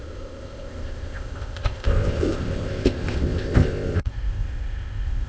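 Street traffic: a low rumble of a car going by that grows louder about one and a half seconds in, then cuts off abruptly and gives way to quieter, steady outdoor background noise.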